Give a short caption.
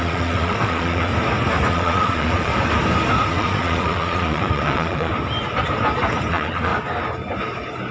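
Inside the cabin of a moving intercity bus.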